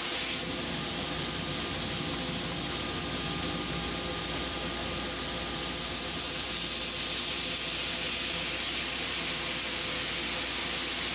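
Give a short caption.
Aslan US1-420 17-inch aluminum upcut saw running: its blade spins with a steady whir and strong hiss as it rises from under the table toward a clamped aluminum extrusion.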